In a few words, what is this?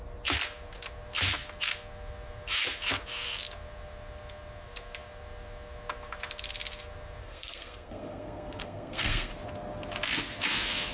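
mechanism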